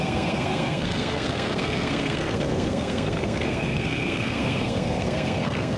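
Yamaha R15's single-cylinder engine running in fifth gear at highway speed, under heavy wind rush on the microphone. The engine's higher note drops away about half a second in as the rider eases off the throttle, and comes back around three and a half seconds in.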